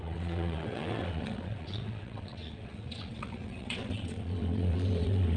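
Wet biting and chewing of sauce-coated fried chicken eaten by hand, with small sticky clicks. A low engine rumble builds over the second half and becomes the loudest sound.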